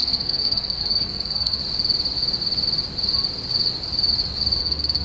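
Crickets chirring in a continuous high-pitched trill, even and unbroken.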